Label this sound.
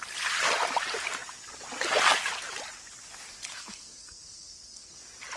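water splashing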